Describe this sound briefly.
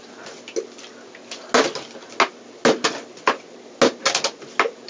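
A small plastic water bottle, partly filled, knocking down onto a wooden desk again and again as it is test-flipped and set upright: about nine sharp thuds at uneven gaps.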